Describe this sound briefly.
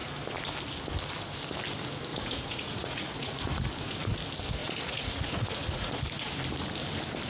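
Rain falling on a wet street: a steady hiss of rain dotted with many small drop ticks, with a few dull low thumps here and there.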